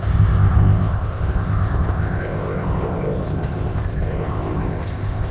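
Bajaj Dominar 400's single-cylinder engine running steadily as the motorcycle is ridden.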